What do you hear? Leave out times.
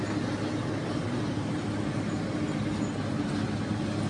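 A loaded logging truck's engine running steadily under load as the truck crawls along a dirt track.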